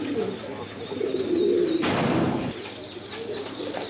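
English Trumpeter pigeons cooing with low, wavering calls, and a brief loud rustle about two seconds in.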